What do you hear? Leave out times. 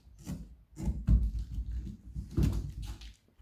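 A kitten scrabbling about inside a cardboard box: irregular light knocks, scrapes and rubs on the cardboard.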